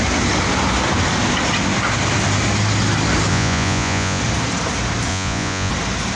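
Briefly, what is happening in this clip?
Steady street and vehicle noise with a wavering low hum and occasional sharp clicks.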